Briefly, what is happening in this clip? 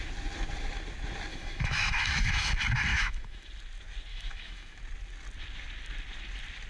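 Wind buffeting a GoPro Hero4's microphone during a downhill run on snow, a steady low rumble. Over it come several bursts of hissing, scraping snow as edges bite into the groomed surface on turns.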